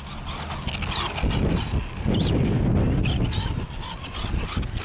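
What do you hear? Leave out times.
Brushless motor of an RC stadium truck (Castle Mamba Max system, 6900 kV motor) whining up and down in pitch as the truck is driven hard around a concrete bowl.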